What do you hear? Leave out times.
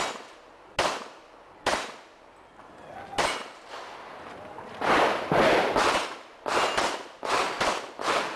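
Handgun shots in a practical shooting stage, each with a short echo.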